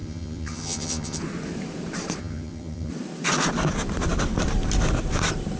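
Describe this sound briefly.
Close footsteps and scraping handling noise from walking over dry ground.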